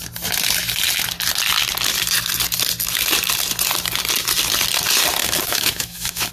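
Plastic wrapper of a Diamond Kings trading-card pack crinkling and tearing as it is handled and ripped open: a dense crackle of small crinkles lasting about six seconds, dying away near the end.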